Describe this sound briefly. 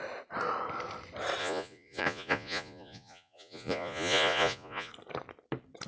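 A person chewing and biting into pork-trotter pickle and rice, eaten by hand, with irregular sharp crunches among wet mouth sounds.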